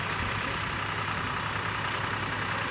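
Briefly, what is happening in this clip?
Steady engine and machinery noise on a carrier flight deck, a loud drone carrying several steady pitched hums.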